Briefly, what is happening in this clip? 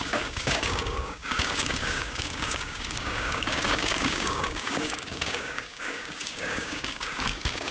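Enduro mountain bike ridden fast over rough, rocky trail, heard from a chin-mounted camera: a constant rough rumble of tyres on rock, broken by many sharp knocks and rattles from the bike over the rocks.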